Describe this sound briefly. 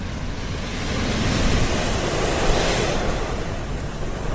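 Surf breaking and washing over a pebble beach, with wind rumbling on the microphone.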